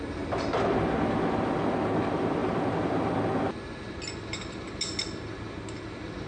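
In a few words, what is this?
wrench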